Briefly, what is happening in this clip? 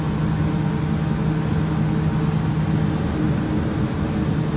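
ABA plastic film blowing machine running: the steady drone of its extruders and air-ring blower, with a steady low hum.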